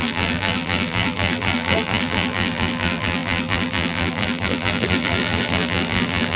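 An engine on a fishing boat idling steadily with a fast, even beat.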